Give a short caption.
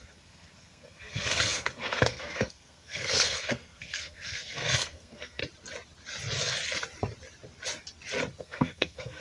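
Batter being stirred by hand in a plastic mixing bowl.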